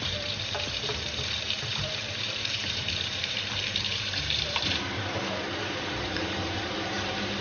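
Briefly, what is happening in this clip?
Kitchen faucet running steadily into a stainless steel sink, filling it with water.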